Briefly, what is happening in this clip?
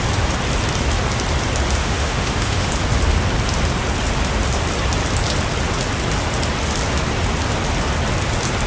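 Steady rain falling: an even hiss with fine drop ticks scattered through it.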